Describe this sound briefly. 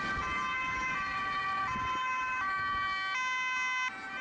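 Several emergency-vehicle sirens of a police convoy sounding at once, their stepped two-tone notes overlapping and out of step with one another, over the engines of the cars driving past.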